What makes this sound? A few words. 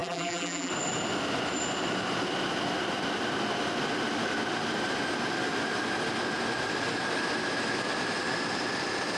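train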